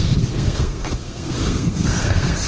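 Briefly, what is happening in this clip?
Wind buffeting the microphone in an uneven low rumble, with rustling and light knocks as a carbon fishing pole is handled and slid out across its pole rest.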